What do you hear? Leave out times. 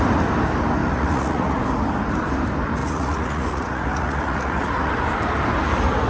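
Road traffic on a busy multi-lane city street: cars driving past in a steady stream.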